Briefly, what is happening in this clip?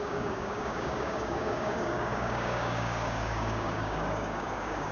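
Trolleybuses and street traffic passing.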